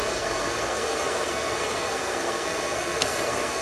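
Steady background noise, an even hum and hiss, with a faint tick about three seconds in.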